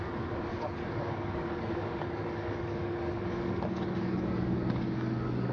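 Steady drone of a tugboat's engine as it pushes a barge, over a rush of wind and water noise. A deeper engine hum joins about halfway through.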